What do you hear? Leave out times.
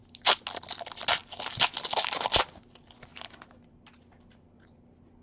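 The crinkly wrapper of a trading-card pack being torn open and scrunched by hand.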